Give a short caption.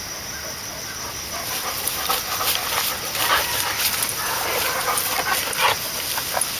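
Dog sniffing and snuffling with its nose in evergreen shrubs, branches rustling around it.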